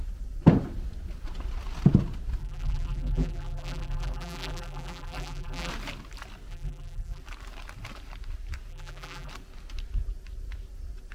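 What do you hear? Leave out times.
Soft rustling and scattered light taps from a plastic tarp being handled and spread over a pickup bed.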